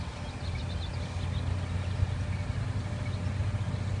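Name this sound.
engine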